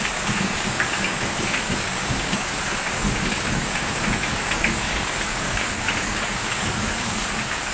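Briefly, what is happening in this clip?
Heavy hail and rain hitting a porch roof and garden, a dense steady patter full of sharp little impact clicks.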